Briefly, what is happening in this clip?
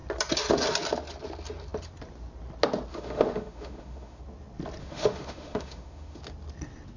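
Handbags being handled and set on a shelf: rustling with soft knocks and small clinks of their metal clasps and buckles, in a few short bursts.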